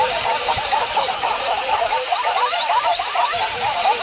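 Several Pikachu Aruku de Chu toys' high-pitched Pikachu voices chattering over one another, many short squeaky calls overlapping with no clear tune.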